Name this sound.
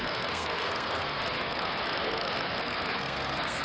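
steam vent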